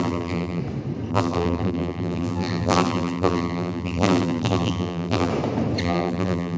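Badminton rackets hitting a shuttlecock in a rally: five sharp smacks about a second and a half apart, each echoing briefly in a large hall, over a steady low hum.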